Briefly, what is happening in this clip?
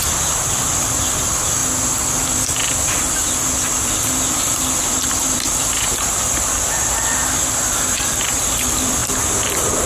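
Steady high-pitched drone of insects, with a low rumble underneath and a few short sharp clicks scattered through it.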